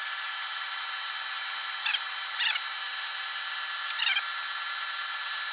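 Milling machine spindle running steadily with a drill bit boring a hole through a steel plate under power feed. A few short squeals, falling in pitch, come from the cut about one and a half, two and a half and three and a half seconds in.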